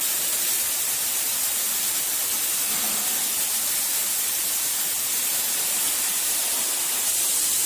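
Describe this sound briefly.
A 1250-ton cold chamber die casting machine running, giving a steady hiss.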